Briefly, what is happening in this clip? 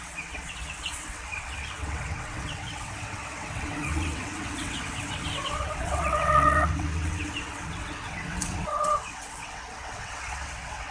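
Young bantam and silkie chickens calling: many short, repeated peeps that rise in pitch, with a few sharp clicks among them.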